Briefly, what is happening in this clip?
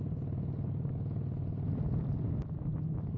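Harley-Davidson Fat Boy's V-twin engine running steadily at cruising speed, heard from a camera mounted on the bike.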